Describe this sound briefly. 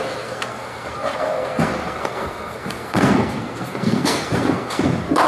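Bowling alley ambience: the ball return's steady mechanical hum, broken by several sudden bangs and clattering crashes of balls and pins.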